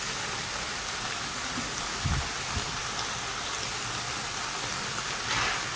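Rice sizzling steadily as it fries in oil with onion in a pot, being toasted until golden before the broth goes in. Near the end there is a brief scrape of it being stirred.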